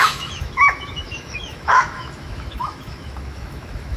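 Labrador retriever giving a few short, high whines, the first the loudest, while it sits waiting on a training stand to be sent for a retrieve.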